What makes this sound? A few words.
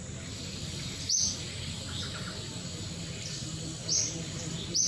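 bird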